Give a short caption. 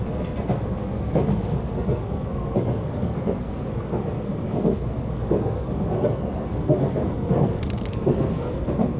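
Running noise heard inside a moving limited express train: a steady low rumble of wheels on rail with frequent irregular clicks and knocks from the track.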